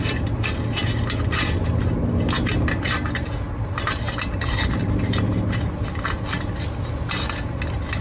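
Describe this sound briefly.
Small metallic clicks, taps and scrapes of an Allen key working the muffler screws on a Husqvarna 371 XP chainsaw, scattered irregularly, over a steady low hum.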